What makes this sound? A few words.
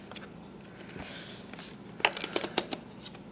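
camcorder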